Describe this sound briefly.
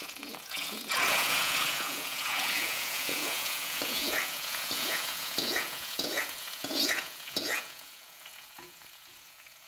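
Hot coconut-oil tempering of mustard seeds, dried red chillies and curry leaves sizzling as it is poured into tomato rasam in a clay pot, with a coconut-shell ladle clicking and scraping against the aluminium pan.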